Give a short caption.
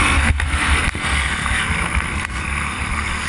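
Motocross dirt bike engine heard from the rider's helmet camera, revving up and falling off over and over as the bike is ridden hard around the track.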